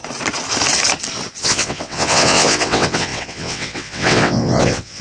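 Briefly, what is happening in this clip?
Hands handling a cardboard trading-card box and the gold foil card packs inside it: irregular rustling, crinkling and small clicks of packaging, louder in a few stretches.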